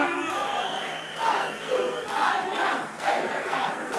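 A large crowd cheering and shouting together, the voices surging in a rhythm of about two a second from about one and a half seconds in. A sung note dies away at the very start.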